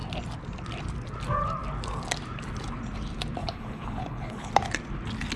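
A Lycan Shepherd puppy chewing a whole raw fish, with irregular wet crunches and clicks as it bites through flesh and bone, the sharpest crack about four and a half seconds in.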